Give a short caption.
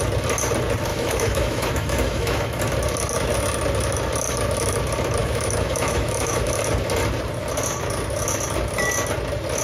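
Bosch electric hand mixer running steadily on low speed, its beaters churning a thick cream cheese mixture in a glass bowl with a constant hum and frequent clicking rattle.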